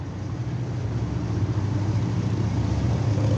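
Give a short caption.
City street traffic.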